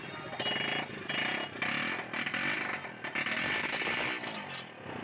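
A motorcycle engine running close by, its revs rising and falling in several surges and easing off near the end.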